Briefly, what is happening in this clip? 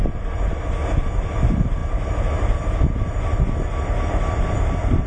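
Buckingham Branch Railroad diesel locomotive's engine running at close range.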